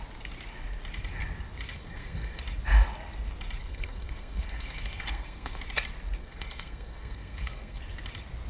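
Scattered clicks and short bursts of airsoft gunfire from electric M4-type rifles, with one sharp crack about six seconds in and a thump about three seconds in, over a low steady rumble.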